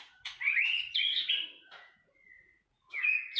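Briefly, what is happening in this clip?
Male white-rumped shama singing loudly in a cage.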